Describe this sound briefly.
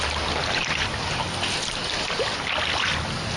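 Kayak paddling.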